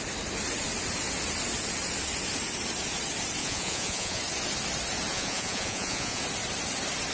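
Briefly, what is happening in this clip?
Steady rushing of a rocky stream and waterfall, an even hiss-like roar of water that holds at one level throughout.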